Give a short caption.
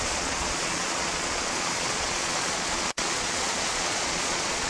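Steady rushing of a small waterfall spilling over a rock ledge into a rocky creek.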